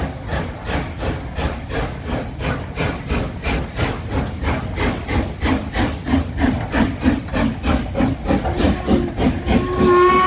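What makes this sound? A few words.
steam locomotive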